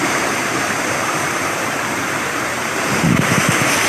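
Steady rushing noise of water, with a brief low sound about three seconds in.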